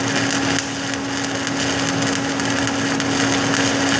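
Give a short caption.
Shielded metal arc (stick) welding arc crackling and sizzling steadily as a 7018 electrode runs a cover pass on a steel pipe joint.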